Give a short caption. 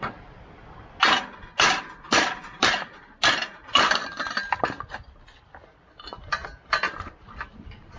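Hammer blows on a chain breaker, driving the pin out of the hay elevator's steel chain.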